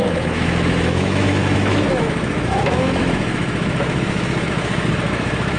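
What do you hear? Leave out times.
An engine running at idle, a low steady throb with a quick even pulse.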